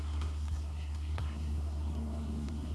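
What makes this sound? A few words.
golf putt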